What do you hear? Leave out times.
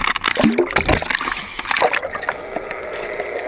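Sea water slapping and splashing against a waterproof camera housing held at the surface.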